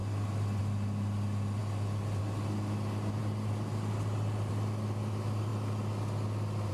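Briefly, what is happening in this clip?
Small propeller airplane's piston engine droning steadily at an even pitch.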